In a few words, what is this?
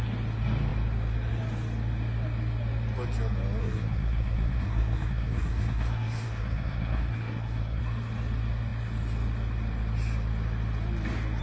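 rumble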